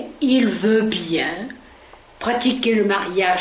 à propos de mimi jrm